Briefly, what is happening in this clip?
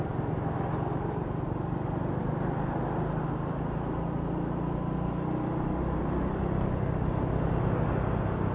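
Honda Wave 125 motorcycle's single-cylinder four-stroke engine running steadily while riding through town traffic.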